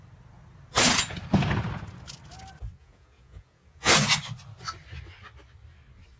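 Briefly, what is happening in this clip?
Gun firing.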